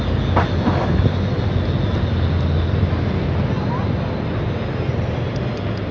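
Steady low rumble of outdoor background noise, with a couple of short clicks about half a second in.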